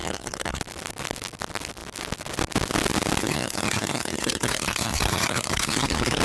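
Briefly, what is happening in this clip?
Harsh crackling noise on the in-car microphone that buries the race car's engine.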